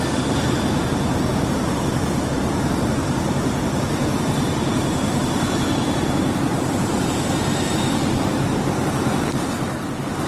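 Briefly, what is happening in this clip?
Steady mechanical drone of running machinery.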